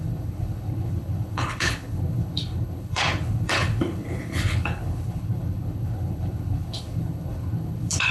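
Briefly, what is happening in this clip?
A metal serving spoon clinking and scraping against a cast-iron skillet and a glass plate while bread pudding is dished up. The sharp clinks come in scattered clusters.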